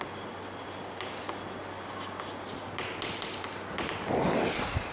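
Chalk tapping and scratching on a blackboard as words are written, with a quick run of taps about three seconds in and a longer scraping stroke about four seconds in.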